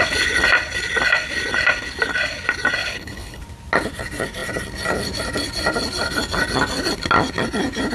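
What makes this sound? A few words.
fingernail tapping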